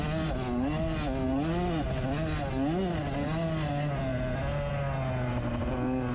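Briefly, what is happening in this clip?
Yamaha YZ85's two-stroke single-cylinder engine being ridden hard.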